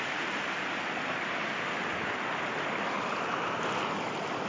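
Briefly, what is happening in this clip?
Muddy floodwater rushing and churning over rocks in a flooded seasonal stream, a steady rush of water noise.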